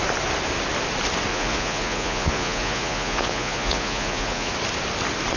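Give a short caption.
Steady watery hiss with a few light ticks.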